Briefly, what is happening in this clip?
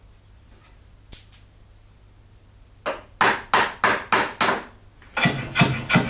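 Hand tools working wood: a run of about seven short strokes.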